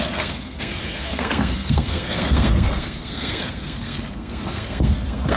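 Black plastic bin bags rustling and crinkling as gloved hands rummage through them, with a few dull thumps and knocks from things being shifted.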